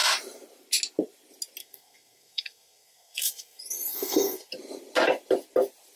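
Brushes and painting tools handled against a metal watercolour paint box: a scatter of sharp taps and clicks, with a scrubbing, squeaky swish about three and a half to four and a half seconds in.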